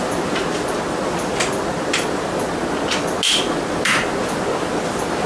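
A few light ticks, then two sharp clicks a little over half a second apart about three seconds in, over faint steady room hiss.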